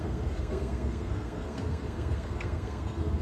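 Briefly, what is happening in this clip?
Escalator running: a steady low rumble of the moving steps and drive.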